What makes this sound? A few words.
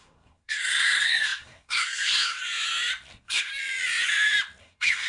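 cat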